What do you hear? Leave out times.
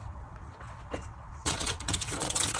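Crisp baked puff-pastry cheese sticks crackling and flaking as gloved hands break them and lift them off baking paper into a glass bowl, with the paper crinkling. The sounds come in irregular short bursts.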